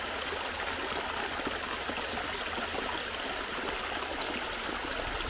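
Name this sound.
stream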